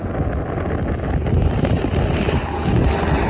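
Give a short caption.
Wind buffeting the microphone, gusting up and down, over the low rumble of a long freight train rolling past at a distance.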